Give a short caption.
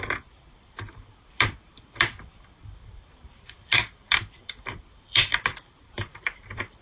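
A screwdriver working the small gold screws out of the underside of a Brother KH840 knitting-machine carriage.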